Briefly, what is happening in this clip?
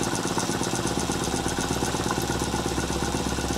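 Stuart Sirius twin-cylinder cast-iron model steam engine running steadily under live steam, with the gas burner firing the boiler adding a steady hiss.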